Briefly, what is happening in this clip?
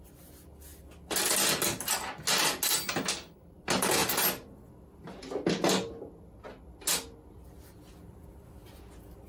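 Small metal motorcycle parts and hand tools clinking and clattering as they are handled and set down on a workbench, in several short bursts of clicks with pauses between.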